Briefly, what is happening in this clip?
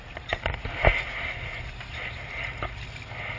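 Water from a hose pouring and splashing into a shallow tank over a steady low hum.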